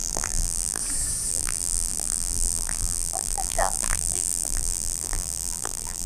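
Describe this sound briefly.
A steady high-pitched chorus of summer cicadas.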